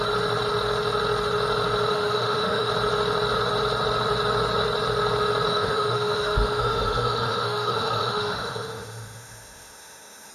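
Vintage metal lathe running steadily with a gear whine, then switched off about eight seconds in and spinning down to a stop.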